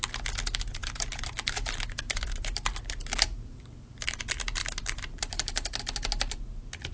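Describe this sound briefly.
Typing on Logitech G915 low-profile mechanical keyboards with GL key switches, as a switch sound test.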